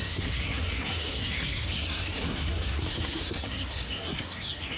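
Bison walking through grass, their hooves giving scattered soft thuds over a steady low rumble, while small birds chirp and twitter, most busily around the middle.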